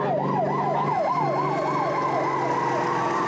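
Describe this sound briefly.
Several fire trucks' sirens sound at once as the trucks pass one after another. Sirens wail up and down and yelp in a fast warble over the low hum of the truck engines.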